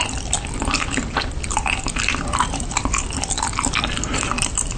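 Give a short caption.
Close-miked chewing of fried tteok (deep-fried Korean rice cakes): a steady run of small crunching clicks.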